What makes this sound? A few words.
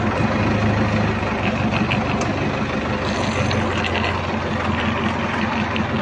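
forklift engine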